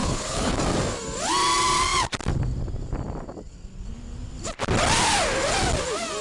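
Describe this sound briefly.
FPV racing quadcopter's four Cobra 2204 2300kv brushless motors spinning 5-inch tri-blade props, whining with a pitch that swoops up and down sharply as the throttle changes through flips and rolls.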